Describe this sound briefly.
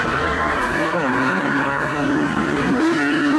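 Yamaha YZ250 single-cylinder two-stroke dirt bike engine revving hard and easing off, its pitch climbing and dropping again and again as the rider shifts and works the throttle around the track.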